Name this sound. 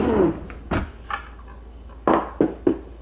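drawer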